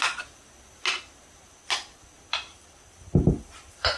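A spoon tapping against a metal potato masher and a stainless steel bowl while scraping mashed banana off it: a string of short, sharp clicks about a second apart, with a duller knock about three and a half seconds in.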